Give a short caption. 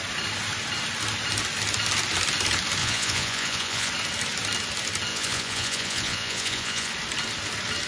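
Model trains running on layout track.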